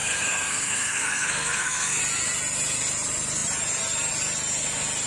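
Corded angle grinder with a cutting disc slicing through a steel profile post: a loud, steady, high-pitched grinding whine of disc on metal.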